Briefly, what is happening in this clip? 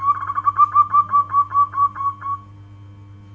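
Zebra dove (perkutut) calling.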